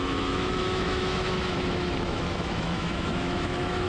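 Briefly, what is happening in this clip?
Onboard sound of a Kawasaki Ninja 250 race bike's parallel-twin engine held at high revs at racing speed, its pitch dipping and climbing again briefly a few times, with wind rushing over the microphone.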